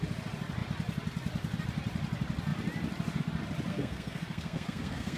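A small engine running steadily at idle, a low, rapid, even chugging, with faint voices behind it.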